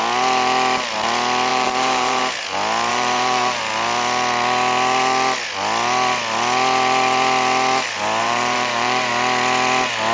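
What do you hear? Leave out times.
Webb petrol pole hedge trimmer's small engine running at high revs while cutting a box hedge.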